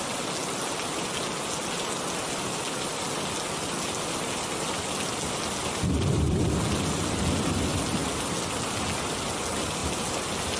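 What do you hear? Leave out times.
Steady rain falling.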